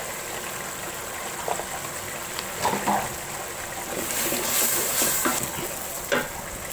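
Spices in oil and a little water sizzling in a metal pot, stirred with a wooden spatula that scrapes and knocks against the pot a few times. The sizzle swells for about a second in the middle.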